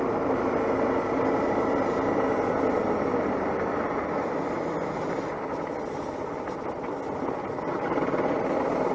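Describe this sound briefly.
Suzuki DR650's single-cylinder four-stroke engine running under way on a gravel road.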